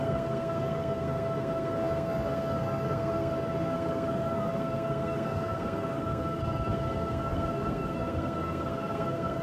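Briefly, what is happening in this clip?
Aircraft engines and rotors or propellers running steadily in flight, heard inside the cabin: a constant drone with a steady high-pitched whine over it.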